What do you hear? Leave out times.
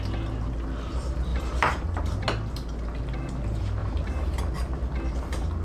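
Chopsticks and spoons clinking against a cooking pan and bowl while noodle soup is served and eaten, with a few sharp clinks.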